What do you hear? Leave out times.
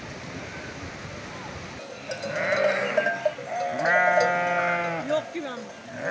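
Sheep bleating over a steady rush of flowing river water: a couple of single bleats early on.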